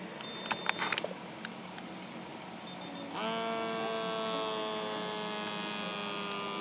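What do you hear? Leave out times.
Santamedical wrist blood pressure monitor switching on with a few clicks and a short beep.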